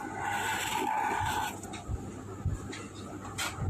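A pen scratching on paper as it draws a circle around a written word, a scratchy stroke lasting about a second and a half, followed by a couple of light clicks near the end.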